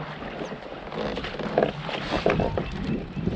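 A hooked bass splashing at the surface beside a kayak as it is reeled in and netted, with scattered clicks and knocks of tackle and net against the hull. The splashing is busiest in the middle.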